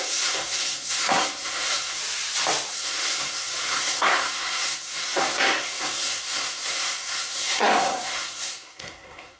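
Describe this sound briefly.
Stiff-bristled scrub brush scrubbing a wet, soapy tiled floor in quick back-and-forth strokes.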